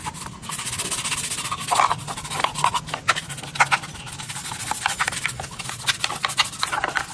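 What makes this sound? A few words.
brush scrubbing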